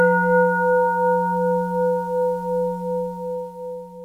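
A bell struck once rings out with a low hum and a few higher overtones. Its tone wavers as it slowly fades.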